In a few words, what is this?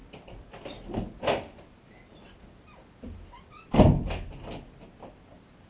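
handling noise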